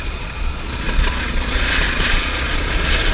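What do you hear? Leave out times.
Honda XR250 Tornado's single-cylinder four-stroke engine running under way on a rough dirt track, its pitch rising and falling as the throttle is worked.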